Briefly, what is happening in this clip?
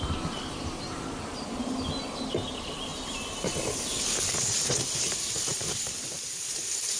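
Reeds and long grass brushing and scraping against a camera held low at the side of a drifting boat.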